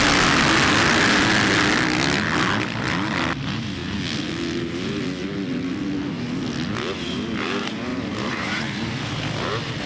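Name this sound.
dirt bike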